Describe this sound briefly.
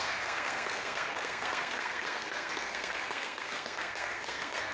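Guests applauding.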